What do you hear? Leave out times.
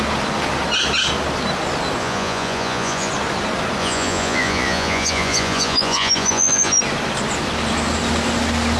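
Small birds chirping: scattered short high calls and chirps with a few sharp clicks.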